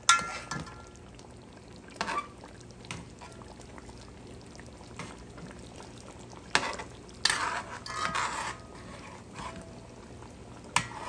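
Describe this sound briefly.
Metal ladle scraping and knocking against a metal cooking pot as coconut curry sauce is scooped up and poured back over salmon fillets.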